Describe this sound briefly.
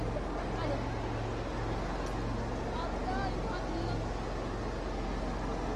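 Crowd chatter in a large hall: many voices talking at once, none standing out, with a low hum that comes and goes underneath.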